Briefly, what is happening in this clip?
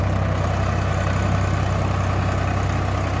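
Tractor-type engine idling steadily with a regular low pulse, an engine sound that the string-pulled toy tractor cannot make itself.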